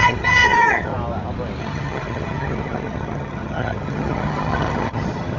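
A voice calls out briefly at the start, then steady city street noise: a traffic hum with faint voices behind it.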